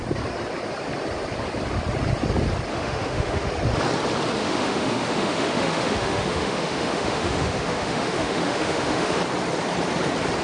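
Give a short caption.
Steady rushing hiss of volcanic steam vents (fumaroles) blowing steam.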